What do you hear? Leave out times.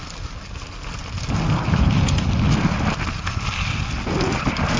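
Mountain bike rolling fast over a gravel forest trail, its tyres crunching over stones and the bike rattling and knocking.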